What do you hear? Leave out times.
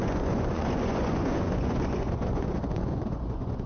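Loud rush of wind buffeting the onboard camera microphone of a Multiplex Cularis RC glider in flight, a steady low rumble with no clear motor tone.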